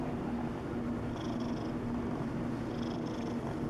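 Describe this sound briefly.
Domestic tabby cat purring steadily while its chin is scratched.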